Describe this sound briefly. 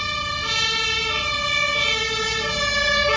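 Fire engine's two-tone siren.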